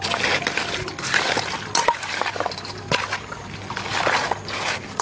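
Frogs, lemongrass and herbs being tossed and mixed by hand in a stainless steel bowl: irregular rustling with scattered clicks and knocks, and a few brief clinks against the metal bowl.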